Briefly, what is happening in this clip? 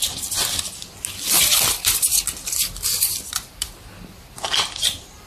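Repeated bursts of rustling and tearing.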